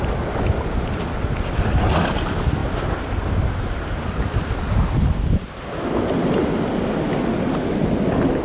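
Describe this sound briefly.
Ocean surf breaking and washing over a low rock shelf, with wind buffeting the microphone.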